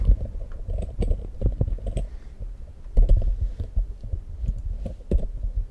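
Irregular clicking and tapping of computer keyboard and mouse use, with a heavier knock about three seconds in.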